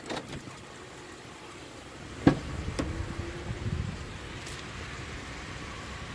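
A sharp clack of a pickup truck's door latch about two seconds in, with a smaller click just after, over handling rustle and a steady outdoor hiss.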